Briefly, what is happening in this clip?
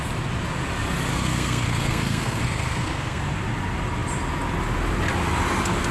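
Road traffic passing close by.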